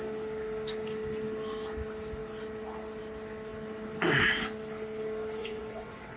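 Steady low electrical hum with a few faint ticks, and one short, loud noise about three and a half seconds in.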